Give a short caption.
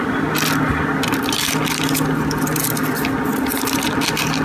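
Small clear plastic bead bags and a plastic box handled by hand: light rustling, crinkling and scattered small clicks. A steady low hum runs underneath.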